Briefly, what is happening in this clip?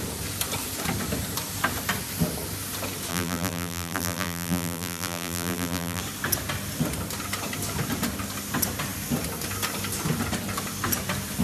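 Automatic coffee-bag valve welding machine running. It gives a steady low hum under a constant high hiss, with many irregular sharp clicks and taps from its moving parts.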